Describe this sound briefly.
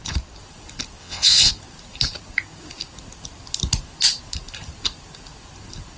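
Wire lock pick scrubbing and clicking against the levers inside a small Squire 220 lever padlock held under tension: scattered faint clicks and scrapes.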